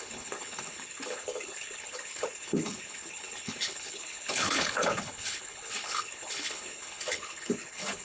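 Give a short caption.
Scattered light knocks and clicks.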